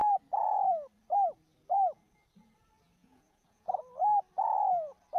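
Spotted dove cooing: two phrases of about five coos each, the third coo in each phrase long and falling in pitch. The phrases are roughly four seconds apart.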